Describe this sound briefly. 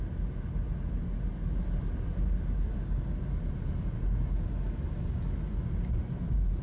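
Car cabin noise while driving: a steady low rumble of engine and tyres heard from inside the car.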